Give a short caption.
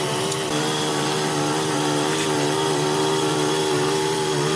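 Small petrol engine of a mini tiller (rotary cultivator) running under load, its pitch wavering as the tines churn through wet sand-and-cement mix.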